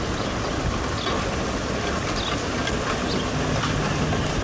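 Steady rain falling, with a few sharp drip clicks.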